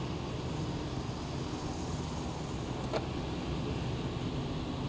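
Steady engine and tyre noise heard inside a Lada Granta's cabin while driving on a wet road, with one short click about three seconds in.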